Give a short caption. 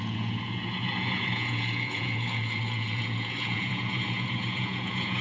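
Old combine harvester's diesel engine running hard, its note dipping and picking up again a few times under changing load, with a steady mechanical whine from the machine above it.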